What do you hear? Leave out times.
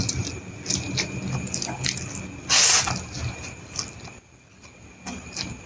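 A person slurping and chewing fried instant noodles (mie goreng) off a fork, with about half a dozen loud, short slurps and quieter chewing between them.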